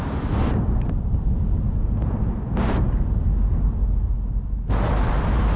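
Wind buffeting the microphone of a camera on a moving bicycle: a steady low rumble, with two short whooshes and a sudden sharpening of the sound about five seconds in.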